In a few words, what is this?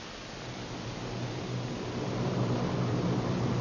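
aircraft engine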